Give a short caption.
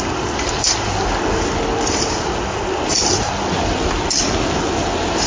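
Wildfire burning through brush and trees: a steady rushing noise with about six sharp, high crackling pops at irregular intervals.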